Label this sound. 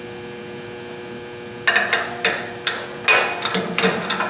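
bolt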